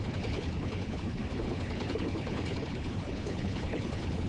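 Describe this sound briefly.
1943 Davenport-built steam locomotive running, heard from the cab: a steady clatter of wheels over the rails and the engine's running noise.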